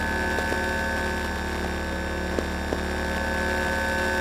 The Funny Farm, Meaford, ON, Canada - Electromagnetic improvisation
Exploring electromagnetic fields at the Funny Farm, with a LOM Elektrosluch.
July 2016